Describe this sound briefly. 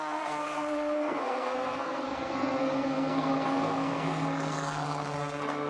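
Aston Martin DBR9 GT1 race cars' 6.0-litre naturally aspirated V12 engines at racing speed, passing several times. The engine note rises and falls as the cars accelerate and back off.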